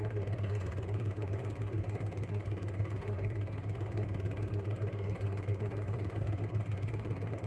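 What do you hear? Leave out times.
Cine film projector running: a steady motor whir with the fast, even clatter of the film transport mechanism.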